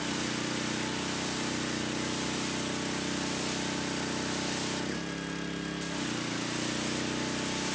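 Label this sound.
pressure washer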